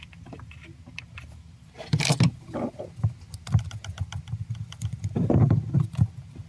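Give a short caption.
Handling noise from a small 12V motor-driven gear oil pump as grease is brushed onto its pinion and gears.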